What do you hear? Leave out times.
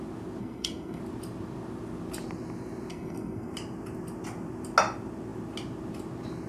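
Kitchen scissors snipping cooked chicken breast into pieces.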